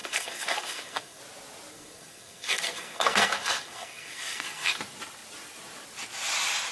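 Handling of a cardboard Blu-ray box set and its fold-out disc case: scattered light clicks and rubbing, a cluster of sharp clicks and knocks about two and a half seconds in, then soft rustling of card as the case is opened out.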